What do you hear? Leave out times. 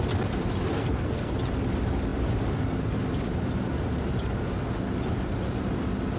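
Steady engine and road noise heard inside a moving vehicle's cabin, the engine running evenly under a rumble of tyres on a dirt road, with a few light rattles.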